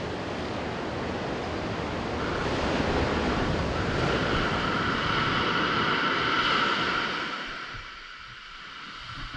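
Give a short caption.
Surf washing on the beach with wind buffeting the microphone.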